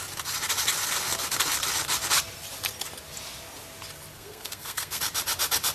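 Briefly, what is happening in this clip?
Hand tool working small wooden patches and cleats inside an old violin's top.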